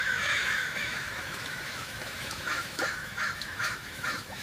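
A bird calling: a run of about five short, harsh calls, evenly spaced, in the second half.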